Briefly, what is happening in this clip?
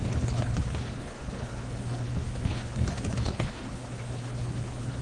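Computer keyboard typing.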